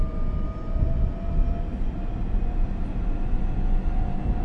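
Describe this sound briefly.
Nagoya Municipal Subway 3000-series train running over a steady rumble of wheels on rail.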